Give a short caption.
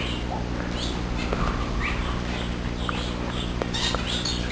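Several birds calling at once: many short, high chirps and calls overlapping.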